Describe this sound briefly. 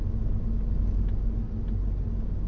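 Steady engine and road noise inside the cabin of a moving Honda Odyssey RB3 minivan with a 2.4-litre four-cylinder engine: a low rumble with a steady hum, and a few faint clicks.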